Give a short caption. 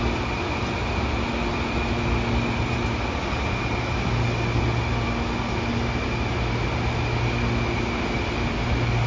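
Electric commuter trains passing.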